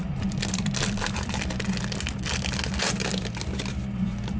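The wrapper of a football trading card pack being torn open and crinkled by hand: a run of short crackles, with the loudest rip about three seconds in.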